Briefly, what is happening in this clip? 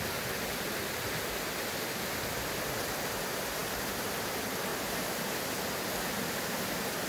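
Waterfall water rushing and splashing steadily down stepped rock terraces.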